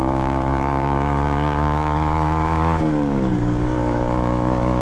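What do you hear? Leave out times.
Honda CBR motorcycle engine running under way.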